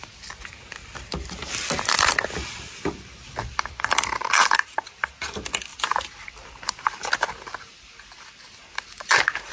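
A Kinder Joy egg being opened by hand: the wrapper tears and crinkles in several short bursts, with small plastic clicks and rustles in between.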